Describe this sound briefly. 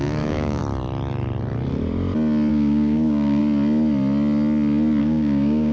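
A snowbike built from a 2014 Honda CRF450R's single-cylinder four-stroke engine on a Camso DTS129 track kit, riding under load with the engine note rising and falling.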